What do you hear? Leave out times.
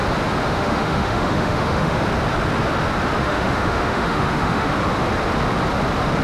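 A P-51 Mustang's engine and propeller running steadily in flight, heard through an onboard camera's microphone together with a heavy rush of wind.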